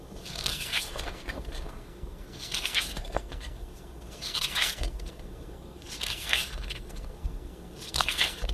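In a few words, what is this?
book pages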